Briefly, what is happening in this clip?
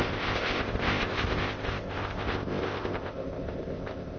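Wind buffeting the microphone of an action camera on a moving bicycle.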